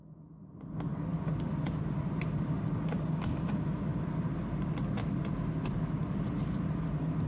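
A screwdriver turning out the plastic belly-pan screws under a car, giving scattered sharp clicks over a steady low hum that comes in after about a second and a half.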